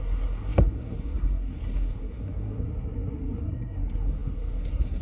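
Low, steady rumble of a car heard from inside the cabin, with a single thump about half a second in and some clicking and rustling near the end.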